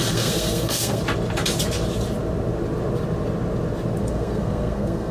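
A vinyl record being handled, with rustling and light clicks for about three seconds. A steady low rumble runs underneath throughout.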